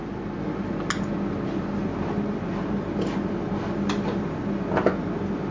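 A few sharp clicks of a steel palette knife striking and scraping the palette while mixing oil paint, over a steady low hum.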